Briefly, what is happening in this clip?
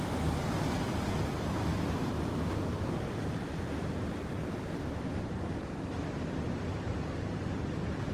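Steady rush of creek water pouring into a rock pool, a dense even hiss that does not let up.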